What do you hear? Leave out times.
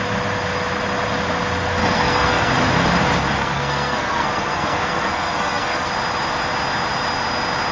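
Street noise around idling fire engines and emergency vehicles.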